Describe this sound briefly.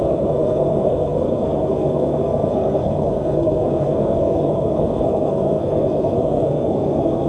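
Steady low rumble of road and engine noise inside a truck's cab at highway speed.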